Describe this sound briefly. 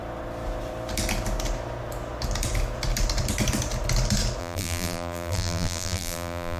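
Typing on a computer keyboard: a few scattered key clicks.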